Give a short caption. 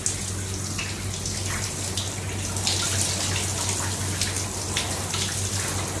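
Shower running steadily, its spray splashing onto soaked clothes and the shower floor with scattered small patters and drips. A steady low hum sits underneath.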